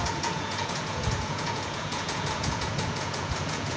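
A perforated metal ladle stirring vegetables and ground coconut paste in a metal kadai, making rapid, uneven clicks and scrapes against the pan.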